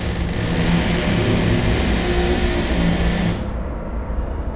doors, Karl Liebknecht Straße, Berlin, Germany - afternoon creaky lullaby for wind and traffic noise, bathroom doors